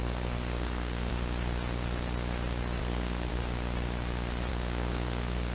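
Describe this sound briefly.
Steady hiss with a low electrical hum and its overtones, unchanging throughout: background recording noise with mains hum, no other sound.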